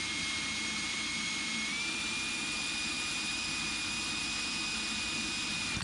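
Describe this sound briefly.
Cordless drill boring a hole through a metal shaft clamped in a vise: a few handling clicks.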